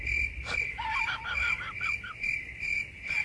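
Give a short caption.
Cricket-like chirping.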